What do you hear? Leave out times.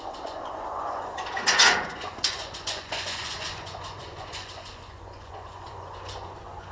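Clinks, rattles and knocks of a rope pulley, chain and snap hooks being handled against a steel livestock trailer gate.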